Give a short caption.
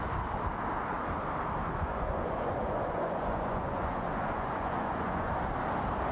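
Steady motorway traffic noise: the tyres and diesel engines of lorries and cars passing continuously, blending into one even rushing sound.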